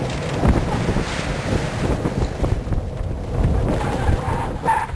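Wind buffeting the microphone over a low rumble from a moving golf cart, with a short pitched sound near the end.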